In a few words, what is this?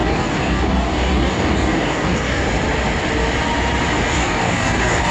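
vehicle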